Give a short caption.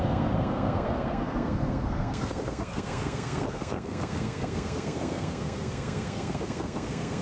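Heavy storm surf breaking and washing up the beach as a steady rushing roar, with strong wind buffeting the microphone.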